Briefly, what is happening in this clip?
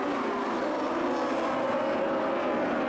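A pack of motorcycle-engined dwarf race cars at racing speed. Many high-revving engines overlap, their pitch rising and falling as the cars accelerate and lap the oval.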